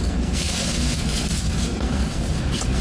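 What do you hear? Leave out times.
Cleaver chopping on a wooden chopping block.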